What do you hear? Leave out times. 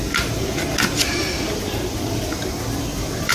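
Five small, sharp clicks at irregular intervals over a faint steady hum, as a wire is soldered onto a Bluetooth module's circuit board by hand.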